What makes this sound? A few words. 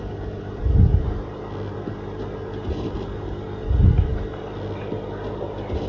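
hum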